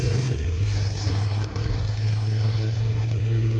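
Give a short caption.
Harley-Davidson Sportster XL883's air-cooled V-twin running through shotgun exhaust pipes with Thunder Torque inserts, revving up through the gears with brief dips at each shift.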